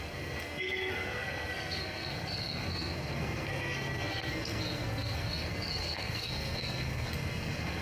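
Small birds chirping in the background, short high calls repeated on and off, over a low steady hum.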